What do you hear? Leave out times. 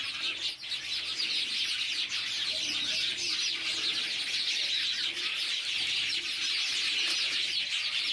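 A dense, continuous chorus of small birds chirping, with short low calls repeating underneath.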